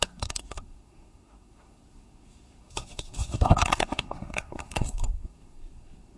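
Handling noise from a handheld camera being picked up and moved: a few clicks and scrapes at the start, then a louder cluster of scraping, rubbing and rattling from about three to five seconds in. A faint steady low hum runs underneath.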